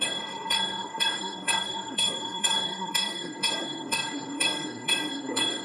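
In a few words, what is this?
crossing bell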